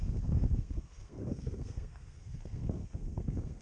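Wind buffeting the microphone in uneven low gusts, with a short sharp click just before the end.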